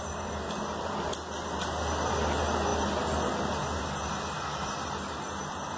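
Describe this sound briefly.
Steady low hum with a hiss over it, and faint crinkling of clear plastic transfer film being slowly peeled back from a vinyl decal on a motorcycle fuel tank.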